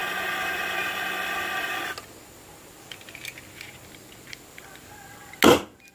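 A steady hiss with a whistling tone for about two seconds, then, after a quiet pause, a single sharp loud bang as a homemade PVC gas combustion chamber is fired.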